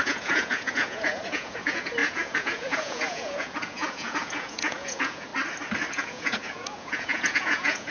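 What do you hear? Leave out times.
A flock of waterfowl, ducks and geese, calling continuously with many overlapping calls.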